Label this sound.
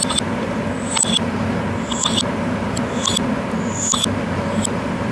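spoon on glass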